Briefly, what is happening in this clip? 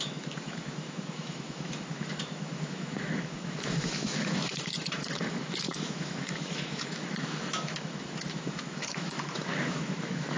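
Close handling noise from a GoPro Hero 5 action camera being gripped and adjusted by hand.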